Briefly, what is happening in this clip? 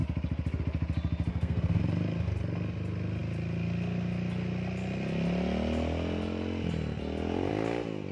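Yamaha XMAX300 scooter's single-cylinder engine running through a newly fitted PR2 aftermarket exhaust.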